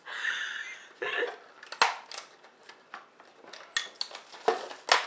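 A plastic VHS cassette and its loose magnetic tape being handled: a brief crinkling rustle at first, then a run of sharp plastic clicks and knocks, thickest near the end.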